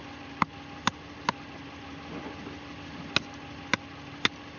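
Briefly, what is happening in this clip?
Axe chopping wood on a chopping block.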